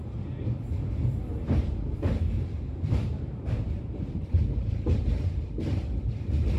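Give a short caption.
Indian Railways passenger coach running at speed, heard from its open doorway.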